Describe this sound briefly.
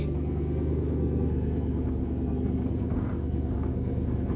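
Twin-turbocharged Coyote 5.0 V8 of a 2014 Mustang heard from inside the cabin, running steadily while driving slowly.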